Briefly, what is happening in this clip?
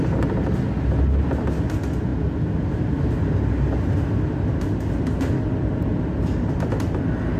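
Cabin noise inside a moving city bus: engine and road rumble as it pulls away and drives on.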